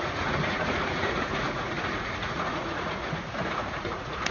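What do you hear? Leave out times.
A light downpour: steady rain falling.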